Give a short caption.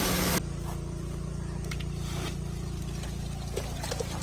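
An engine running with loud rushing water over it.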